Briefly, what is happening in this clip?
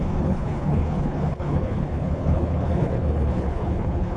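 Volvo B12M articulated bus's diesel engine running, heard from inside the passenger cabin as a steady low drone mixed with road and body noise.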